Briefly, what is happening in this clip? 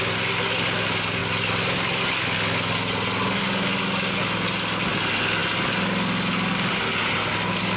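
Small single-cylinder gasoline engine of a portable cement mixer running steadily as the drum turns.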